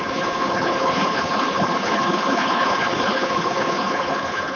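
A Style 410 CNC lathe running: a steady mechanical whine made of several pitched tones over a hum of machine noise, easing slightly near the end.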